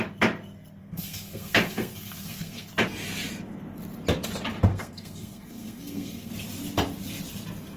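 A couple of last scraping strokes of a hand grater over a stainless steel bowl, then a handful of separate sharp clicks and knocks as a plastic garlic press is worked and knocked against the bowl.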